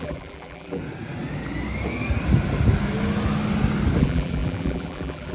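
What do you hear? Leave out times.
Mack MRU rear-loader garbage truck's engine running, with a few knocks as trash bags go into the rear hopper.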